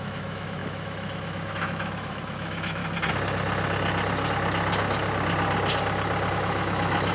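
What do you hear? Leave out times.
Mahindra compact tractor's diesel engine running steadily as its front loader forks lift one end of a wooden dock, a little louder while lifting.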